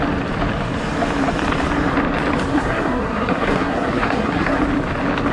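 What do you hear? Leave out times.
Mountain bike rolling fast over a dirt singletrack: steady tyre and wind noise, with scattered rattles and knocks as the bike runs over bumps.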